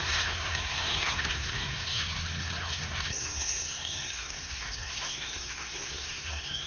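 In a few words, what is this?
water pouring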